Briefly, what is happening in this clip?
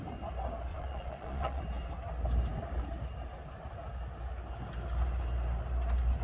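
Diesel engines of small crawler bulldozers, among them a Komatsu mini dozer, running as they push sand, a steady low rumble that swells and eases.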